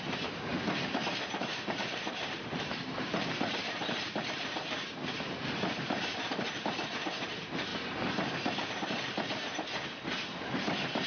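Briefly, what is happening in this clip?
Freight train of bogie oil tank wagons rolling past close by: a steady rumble of steel wheels on the rails, with a continual clickety-clack as the wheelsets cross rail joints.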